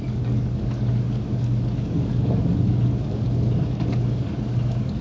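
Rain starting to fall, scattered drops tapping now and then, over a steady low hum.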